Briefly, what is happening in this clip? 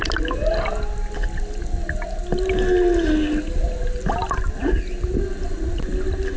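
Humpback whale vocalizing underwater: a string of moans and whoops that glide up and down in pitch, over a steady low water rumble with scattered sharp clicks.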